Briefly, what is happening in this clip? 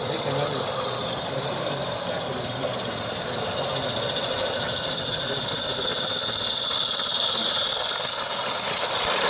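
A 16mm-scale live steam locomotive running on a garden railway, with a steady steam hiss and light mechanical noise as it approaches. Voices talk indistinctly in the background.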